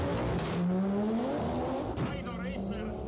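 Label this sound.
race car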